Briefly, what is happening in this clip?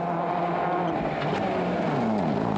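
Ford Focus RS WRC rally cars driven hard past on a gravel stage, one pass after another. The turbocharged engines rev up and down in quick swings through gear changes, over a hiss of tyres scrabbling on gravel.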